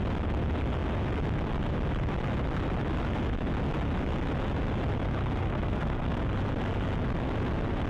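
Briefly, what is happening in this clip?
Motorcycle engine running at riding speed, mixed with loud, steady wind rush on the microphone.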